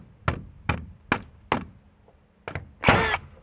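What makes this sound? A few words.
nail gun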